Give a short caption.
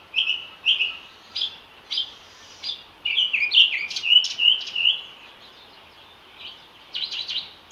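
Dawn chorus of songbirds.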